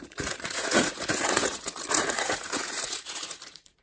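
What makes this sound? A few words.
plastic bag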